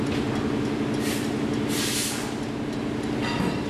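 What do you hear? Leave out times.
Aluminium front rim of a 1985 Kawasaki 454 spinning on a spin-test stand: a steady whirring hum with faint, evenly spaced ticks.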